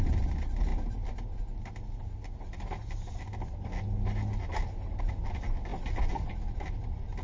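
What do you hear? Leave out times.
Van driving over a rough sandy dirt road, heard from inside the cab: a low engine and road rumble with many small rattles and clinks from the cabin.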